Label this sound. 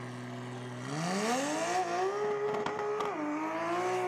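car burnout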